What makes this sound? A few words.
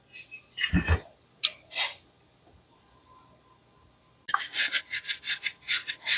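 cloth wiping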